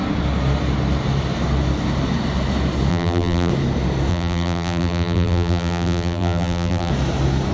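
Boat engine running with a steady low drone, over the wash of water.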